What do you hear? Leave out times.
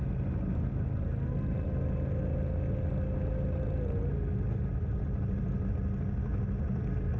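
Steady rush of wind over the microphone of a camera on a moving motorcycle, with the motorcycle engine running at road speed underneath.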